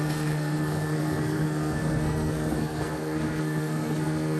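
40 hp outboard motor running steadily at speed, a constant engine drone over the rush of wind and water.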